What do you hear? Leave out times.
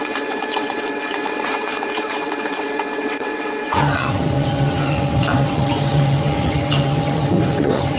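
Soft chewing and small crunchy clicks of someone eating fried rice and crackers by hand, over a steady mechanical hum.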